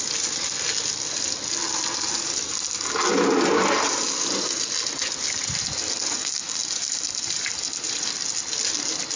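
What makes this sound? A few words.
hose spray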